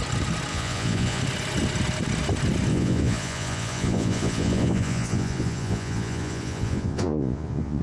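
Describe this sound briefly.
BMW M235i's 3.0-litre turbocharged inline-six idling steadily under the open hood, with uneven rumble from wind on the microphone.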